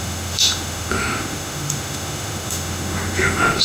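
A single sharp click a little under half a second in, over a steady low room hum, followed by a few faint ticks.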